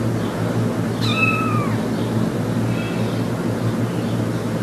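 Three-week-old Himalayan kittens mewing: one clear high-pitched mew about a second in that drops in pitch as it ends, a faint short mew about three seconds in, and another mew near the end.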